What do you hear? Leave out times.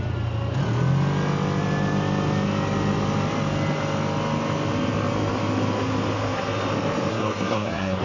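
Yamaha side-by-side UTV engine running under way, heard from the cab.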